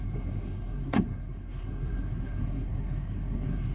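The Ford Mustang 5.0 V8 running, heard inside the cabin as a steady low hum. One sharp knock comes about a second in.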